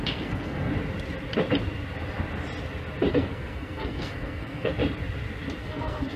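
Keikyu 1500-series electric train running, heard from inside the train: its wheels clack over rail joints in pairs about every second and a half, over a steady running rumble.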